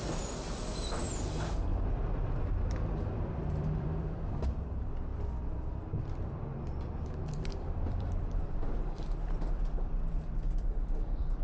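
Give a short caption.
Double-decker city bus running on the road, heard from inside with a steady low rumble.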